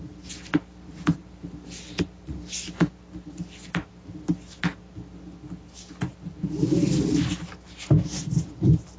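Tarot cards handled on a velvet-covered table: cards slid and picked out of a fanned deck, with scattered light taps and soft swishes of card stock. Two louder knocks come near the end as the deck is gathered up.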